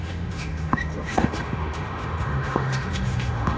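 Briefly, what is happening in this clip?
Tennis rally on a hard court.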